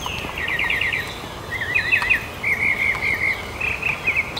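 Birds singing faintly, in quick runs of short high chirps and sweeping notes.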